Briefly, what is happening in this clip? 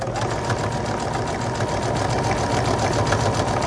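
Domestic electric sewing machine running steadily as it stitches a seam through two layers of cotton, with a rapid even needle rhythm.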